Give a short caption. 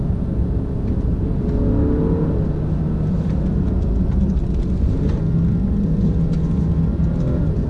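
Alfa Romeo Stelvio's 2.0-litre turbocharged four-cylinder petrol engine, heard from inside the cabin while driving, over road and tyre noise. Its pitch rises several times under acceleration and drops back as the automatic gearbox shifts up.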